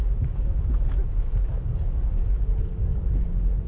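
Wind buffeting the microphone of a camera carried on a moving bicycle: a loud, uneven low rumble with a few faint clicks above it.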